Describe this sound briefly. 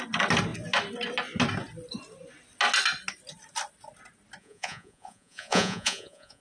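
Plastic cable connectors being pulled off a Toshiba e-Studio 2021AC copier's circuit boards, with the wiring harness handled against the sheet-metal frame: irregular sharp clicks, snaps and small knocks with short quiet gaps between them.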